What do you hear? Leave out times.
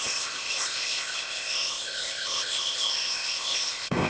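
Electric angle grinder with an abrasive disc grinding a steel cleaver blank cut from a tractor plough disc: a continuous harsh grinding hiss over a steady motor whine that wavers slightly as the disc works the steel.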